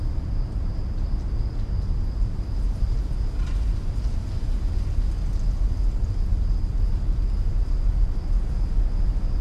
Punto Franco Nord, Trieste, Italy - night ambience
night ambience at former stables building
(SD702, NT1A AB)
10 September 2013, 00:30